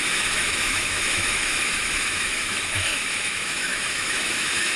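Churning whitewater at the foot of a man-made weir, a steady rushing noise, with a dull knock about three seconds in.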